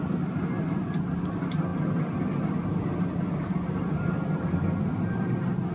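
Domestic cat purring steadily, a low even rumble, while its chin is scratched: a sign of contentment.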